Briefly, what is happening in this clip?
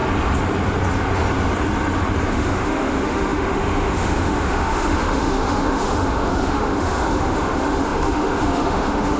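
MTR M-train, a Metro-Cammell electric multiple unit, running on the line: a steady rail rumble with a constant low hum.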